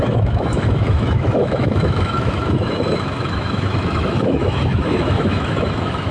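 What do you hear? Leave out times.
Steady engine and road noise of a moving vehicle, heard from on board as it drives a winding road.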